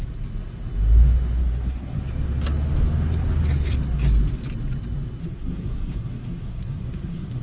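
Car engine and road noise heard from inside the cabin while driving. The engine swells louder for a few seconds about half a second in, as under acceleration. Over it runs a steady ticking of about two to three clicks a second, typical of the turn-signal indicator.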